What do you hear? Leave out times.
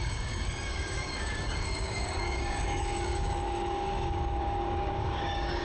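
Thalys high-speed train rolling slowly past the platform.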